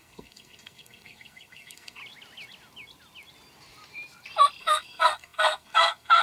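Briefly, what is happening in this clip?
Wild turkey yelping.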